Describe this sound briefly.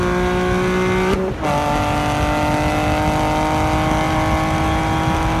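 Sports car engine at full throttle, heard from inside a car, accelerating hard through the gears. Its pitch climbs steadily.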